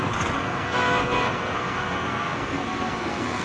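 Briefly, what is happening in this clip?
Bus driving fast on an open road, heard from inside the cabin: a steady, loud mix of engine, tyre and wind noise.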